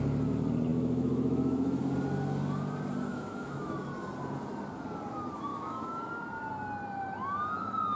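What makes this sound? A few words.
siren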